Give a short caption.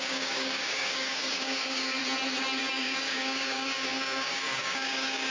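Electric triangular detail sander running steadily against a wooden hammer handle, a steady motor hum that starts abruptly and shifts slightly in pitch a couple of times.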